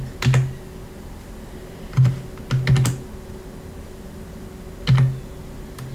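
Keystrokes on a computer keyboard, typed in short irregular clusters of a few keys with pauses between: a passphrase being entered.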